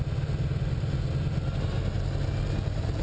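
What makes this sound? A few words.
aircraft engine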